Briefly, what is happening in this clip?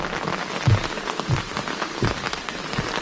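Steady rain falling on a wet stone path and vegetation.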